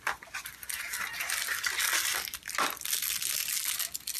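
Small clear plastic accessory bag crinkling and rustling as it is handled, with one sharp click a little before the three-second mark.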